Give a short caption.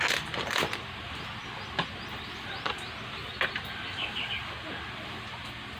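Scissors snipping through a spiny lobster's tail shell: a few sharp crisp clicks.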